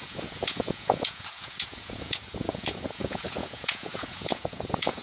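A knife cutting along the armoured, scaled hide of an alligator gar, each stroke through the hard scales giving a sharp crunching click, about ten in a steady run of roughly two a second.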